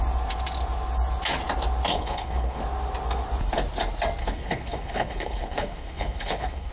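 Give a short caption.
Scattered clicks and knocks of hands and tools working on plastic and metal parts in a car's stripped-out dashboard area, over a steady low hum.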